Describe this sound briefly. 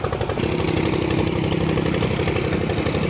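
Heavy diesel trucks and a bus running and passing close by on a highway: a loud, steady, rapid engine clatter.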